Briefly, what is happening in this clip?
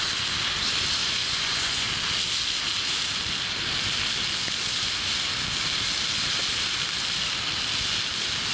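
Steak searing in a small cast-iron skillet over a wood campfire: a steady loud sizzle, with the fire beneath crackling.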